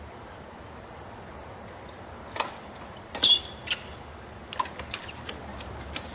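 Tennis rally on a hard court: a few sharp racket-on-ball hits and a brief shoe squeak about halfway through, then scattered handclapping from a small crowd as the match point is won.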